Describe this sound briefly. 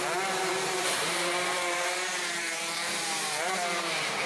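Several small racing underbone motorcycles at high revs, their engines buzzing and overlapping, the pitch climbing and dropping again and again as they accelerate, shift and brake through the corners.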